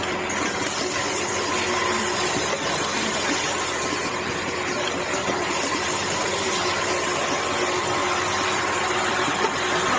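Automatic aerosol-cap assembly machine running: a steady mechanical hum and hiss with a couple of faint steady tones.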